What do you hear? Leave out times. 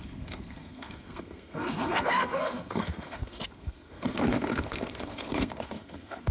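Camp-cooking gear being handled: rustling and rummaging in a soft-sided bag, with scrapes and several sharp knocks and clatters.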